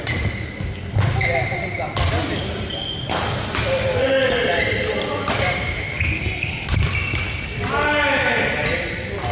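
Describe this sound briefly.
Badminton rackets striking shuttlecocks in rallies: sharp smacks at irregular intervals, echoing in a large hall, with players' voices mixed in.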